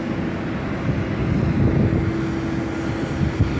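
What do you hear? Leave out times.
Steady aircraft noise on an airport apron: a constant hum over a broad rushing hiss, with a thin high whine on top.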